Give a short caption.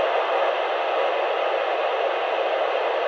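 Steady FM static hiss from a ham radio transceiver's speaker with the squelch open. It is tuned to the ISS repeater's 437.800 MHz downlink, and no signal is coming through.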